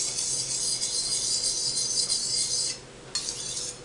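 A small hand-held sharpening stone, oiled, stroked fast along a steel kitchen knife blade: a quick rasping scrape that breaks off about two and a half seconds in, comes back for a short stretch, and stops near the end. These are the final passes that bring up the edge.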